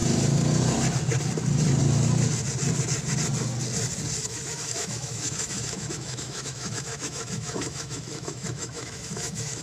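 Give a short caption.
Steel-wool scrubber scouring the underside of a frying pan.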